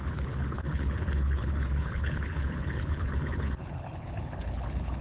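Pot of instant noodles simmering over a small wood fire, with a steady low wind rumble on the microphone.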